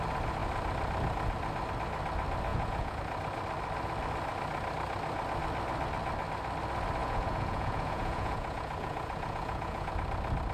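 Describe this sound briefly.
Zetor tractor's diesel engine idling steadily, with a slight knocking clatter.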